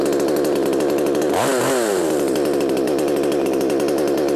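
Bu-Ko 65cc two-stroke petrol chainsaw idling steadily just after a warm restart without the choke, with one quick rev up and back down about one and a half seconds in.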